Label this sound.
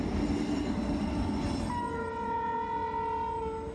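train horn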